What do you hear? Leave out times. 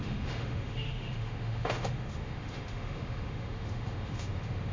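Steady low rumble of background noise, with a few faint scratches and several short high-pitched tones over it.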